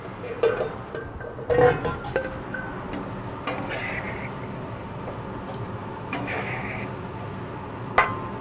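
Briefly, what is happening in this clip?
Scattered metal clinks and scrapes of cooking utensils and a pot cover on a flat-top griddle. A few of the clinks ring briefly, and there is steady background noise underneath.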